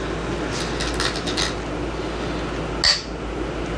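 A single sharp clack as a Go stone is set down on the commentary demonstration board, about three seconds in.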